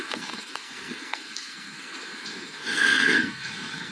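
Near quiet, with a few faint clicks in the first second and a half, then one short nasal breath, a sniff or snort, about three seconds in.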